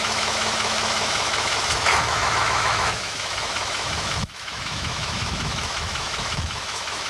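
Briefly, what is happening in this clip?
Utility truck engine running steadily.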